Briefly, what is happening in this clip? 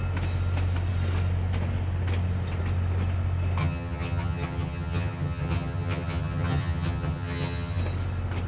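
VIA Rail F40PH diesel locomotive hauling a passenger train past, its engine a steady low drone that eases off as it moves away. Faint high wheel squeals and light clicks come from the passing cars.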